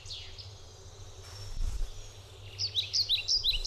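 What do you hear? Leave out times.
Songbirds singing in woodland.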